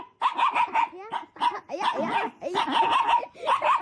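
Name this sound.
dog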